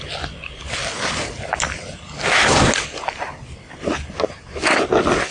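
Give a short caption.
Close-miked chewing of food: scattered soft crunches and wet mouth clicks.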